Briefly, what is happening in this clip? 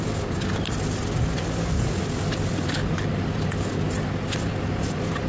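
Aerosol spray paint can hissing steadily as paint is sprayed onto a golf cart body, with a few sharp clicks.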